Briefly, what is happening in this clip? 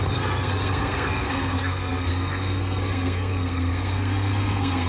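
Heavy diesel earthmoving machine working: its engine note rises and falls under load.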